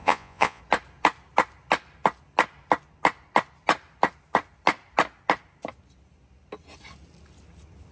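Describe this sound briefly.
Heavy cleaver chopping meat into mince on a wooden board.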